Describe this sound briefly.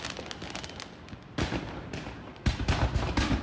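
Fireworks display.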